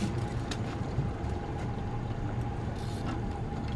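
A small boat's motor idling with a steady low hum, under the wash of water, with a few faint clicks.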